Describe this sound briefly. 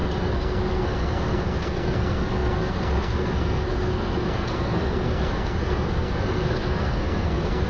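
NS SGM Sprinter electric multiple unit running along the line, heard from inside the driver's cab.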